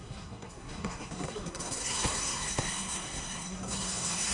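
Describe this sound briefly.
Railroad passenger cars and caboose rolling past on a curve: the steel wheels squeal in several steady high tones, with clicks over the rail joints.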